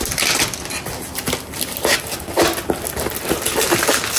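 Soft rustling and crinkling of a diamond painting kit's plastic packaging being handled. There are sharper clicks about two and a half seconds in and again near the end.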